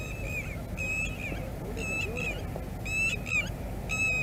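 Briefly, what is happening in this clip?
A bird calling repeatedly in the background.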